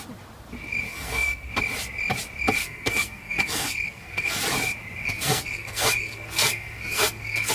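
Hand brush sweeping sanding dust off a freshly sanded wooden tabletop in quick, short strokes, about three a second. A faint, high, evenly pulsing chirp runs alongside from about half a second in.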